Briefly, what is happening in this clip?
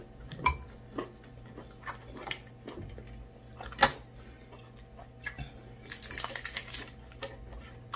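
Close-miked chewing, biting and crunching of seafood.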